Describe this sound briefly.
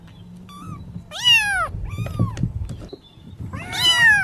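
Kitten meowing over and over.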